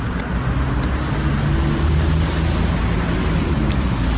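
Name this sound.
engine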